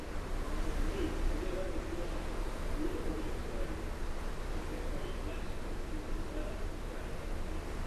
Recorded outside on the balcony of a cabin on Deck 5 enroute to New York. The QM2 tests her whistles and fog signals at noon every day followed here by a distant version of passenger information over the communication system in the interior of the ship. The fog signals are at the bow and the main whistle on the funnel nine decks above. The Atlantic passing at 24 knots is the background sound.
MixPre 3 with 2 x Beyer Lavaliers.